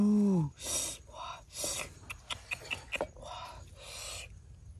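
A short, loud voiced sound from a person right at the start, dropping in pitch as it ends. Then a string of rough scrapes and light knocks from a cleaver working a whole fish on a wooden cutting board.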